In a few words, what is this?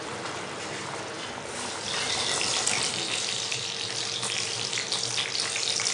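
sizzling oil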